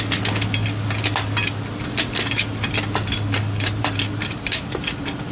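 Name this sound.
hand tools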